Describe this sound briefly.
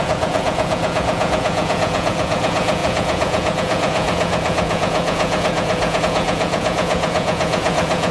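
Vintage Lanz Bulldog-style single-cylinder tractor engine running at a slow parade pace, with a steady, rapid thumping beat.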